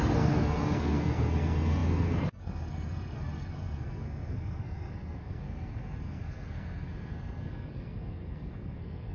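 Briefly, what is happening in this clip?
Road traffic on a city street: cars and buses passing and idling, with a steady engine hum.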